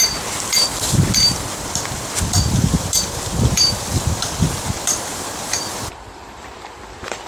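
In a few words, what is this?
footsteps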